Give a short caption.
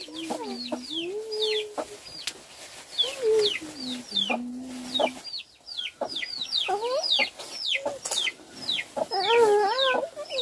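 Chickens clucking, with many short, high, falling cheeps throughout and scattered clicks and knocks.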